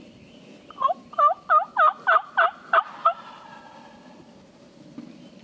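A loud run of about eight turkey yelps, evenly spaced over a little more than two seconds, each note dropping and rising in pitch.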